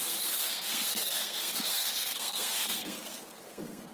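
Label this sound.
chalkboard eraser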